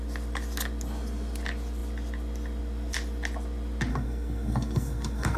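Light clicks and taps of hard plastic and metal 3D printer parts being handled and set down on a table, scattered at first and coming thicker about four seconds in. A steady low electrical hum runs underneath.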